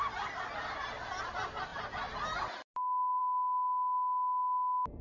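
A steady 1 kHz test-card tone, the beep that goes with TV colour bars, comes in about three seconds in after a sudden drop-out, holds for about two seconds and cuts off abruptly. Before it there is an even rush of background noise.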